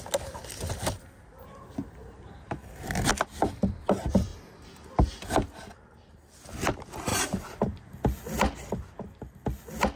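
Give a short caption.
Kitchen knife slicing small firm feijoa fruits and other fruit on a wooden cutting board: sharp, irregular knocks of the blade through the fruit onto the board, in short runs of several cuts.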